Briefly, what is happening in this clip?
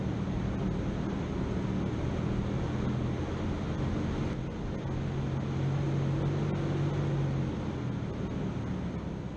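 A four-wheel-drive vehicle's engine running steadily on a trail.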